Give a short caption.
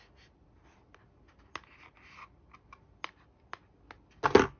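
Plastic parts of a Hello Kitty toy candy wagon being handled and fitted together: scattered clicks, taps and scrapes of hard plastic.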